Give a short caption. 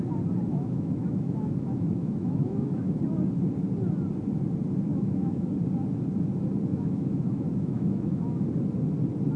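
Steady cabin drone of a Boeing 737 airliner in descent, engine and airflow noise heard from a window seat. Faint passenger voices sit under it.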